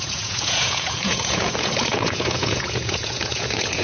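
Water sloshing and trickling inside a thin plastic fish-shipping bag as it is pulled open, with the plastic crinkling in sharp crackles that grow busier near the end.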